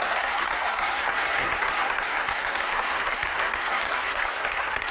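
Large keynote audience applauding steadily.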